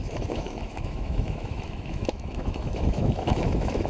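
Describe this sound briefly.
Mountain bike riding over rocky dirt singletrack: a rumble of tyres on loose rock and dirt, with sharp knocks and rattles from the bike as it hits rocks. Wind buffets the microphone, and the whole sound rises and falls in surges with the terrain and speed.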